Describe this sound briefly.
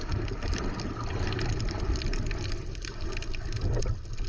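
Muffled water noise recorded underwater while snorkelling: water rushing and sloshing over the microphone in low, uneven swells, with many small scattered clicks and crackles.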